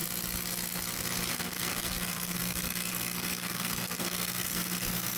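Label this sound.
welding arc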